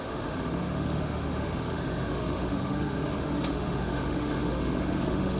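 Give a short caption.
Car engine and tyre noise heard from inside the cabin.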